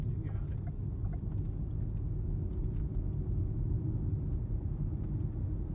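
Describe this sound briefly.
Road noise inside a moving car's cabin: a steady low rumble of tyres and engine at highway speed.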